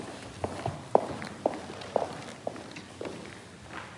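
Footsteps of shoes on a hard floor at an even walking pace, about two steps a second, with some echo from a large hall.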